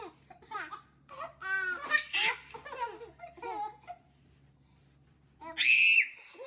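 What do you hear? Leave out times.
Two babies laughing at each other in repeated bursts of giggles and belly laughs.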